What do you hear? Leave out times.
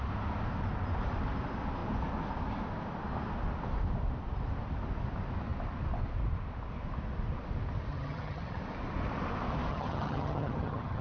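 Street traffic.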